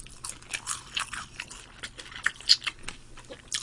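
Close-miked chewing of a deep-fried, battered chili pepper stuffed with meat (gochu-twigim), with irregular sharp crackles as the fried coating is bitten and chewed.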